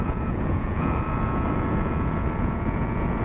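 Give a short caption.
Honda CB600F Hornet's inline-four engine running through an aftermarket Atalla 4x1 exhaust at highway cruising speed, under heavy wind rush on the rider-mounted microphone.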